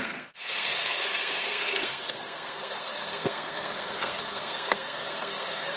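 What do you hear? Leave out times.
Drill press running with a homemade cup-shaped wood punch cutter boring into a wooden plank: a steady motor and cutting noise.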